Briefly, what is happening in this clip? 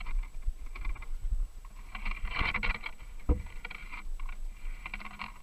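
Abseiling gear and overalls scraping and rustling close to the microphone in irregular bursts, over a steady low rumble.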